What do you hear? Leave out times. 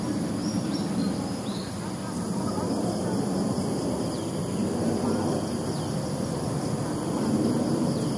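Outdoor ambience: a steady low rumble under a constant high-pitched insect drone, with a couple of brief chirps from an animal or bird.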